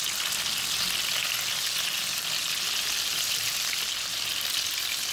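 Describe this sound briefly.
Small masala-coated whole fish shallow-frying in hot oil.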